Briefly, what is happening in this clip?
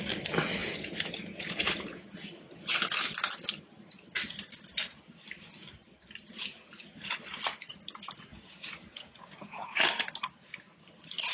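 Scattered soft rustles, clicks and smacks from long-tailed macaques, a mother and her newborn, moving close to the microphone.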